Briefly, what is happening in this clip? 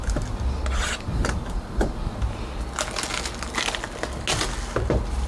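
Hands tearing open a sealed Panini Contenders football hobby box: wrapping crinkling and cardboard tearing and rubbing in faint, short, scattered rasps and taps.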